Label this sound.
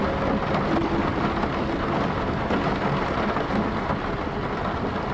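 rain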